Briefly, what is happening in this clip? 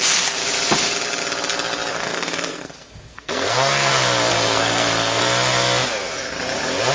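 Two-stroke chainsaw being throttled up again and again as it cuts, the engine pitch rising and falling, dropping back to idle between runs.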